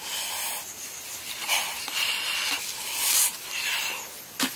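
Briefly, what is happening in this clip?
A knife sawing through the charred skin and cooked flesh of a fire-roasted pumpkin: about ten short, uneven scraping strokes.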